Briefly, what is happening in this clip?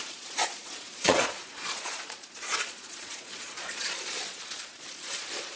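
Thin clear plastic wrapping crinkling as it is peeled off a silicone soldering mat, a dense run of small crackles.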